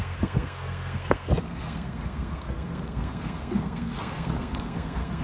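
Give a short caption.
Narrowboat engine running steadily.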